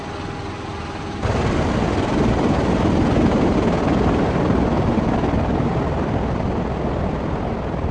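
Cabin noise of a V-22 Osprey tiltrotor: a steady engine and rotor drone with two steady tones, which changes abruptly less than one and a half seconds in to a louder rushing roar of rotor wash and wind coming through the open rear ramp.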